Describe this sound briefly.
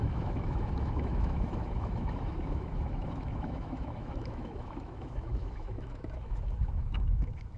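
Fishing kayak under way.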